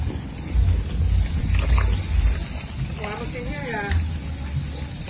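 Low, uneven rumbling of wind on the microphone while walking through a rice field, loudest in the first half. A person's voice is heard briefly around three to four seconds in, over a steady high hiss.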